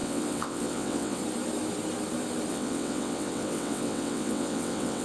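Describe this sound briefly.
Steady hum of a TIG welding set's cooling fan running.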